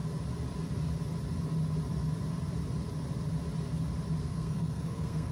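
Gas-fired steam boiler's burner running while making steam: a steady low rumble with a faint, thin steady tone above it.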